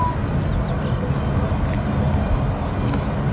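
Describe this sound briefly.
A steady low outdoor rumble.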